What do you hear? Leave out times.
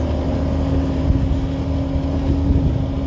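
A vehicle's motor hums steadily while rolling along a dirt road, its pitch shifting a little, over a low rumble from the ground.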